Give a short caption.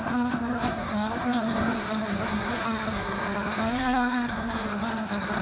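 FreeX Skyview quadcopter's motors and propellers running in flight, heard through the camera on the craft itself. The steady whine wavers up and down in pitch as the throttle changes while it climbs.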